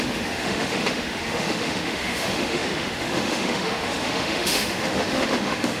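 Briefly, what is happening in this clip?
Empty grain hopper wagons rolling past at speed.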